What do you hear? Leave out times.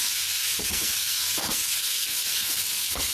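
Chicken pieces sizzling in oil in a nonstick frying pan, a steady hiss broken by about six short knocks as the chicken is stirred with a spatula and the pan tossed on the stove.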